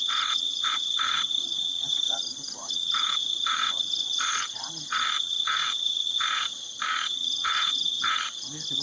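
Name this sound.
frog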